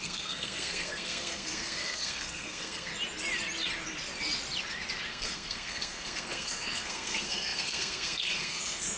Parque de Castelar, Badajoz, Spain - Garden Birds - Garden Birds
Birds, ducks, traffic and people. Recorded with a set of primo 172 omni capsules in AB stereo configuration into a SD mixpre6.